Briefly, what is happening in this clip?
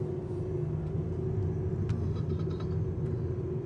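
Car cabin road noise: the engine and tyres give a steady low rumble with a faint steady hum while the car drives.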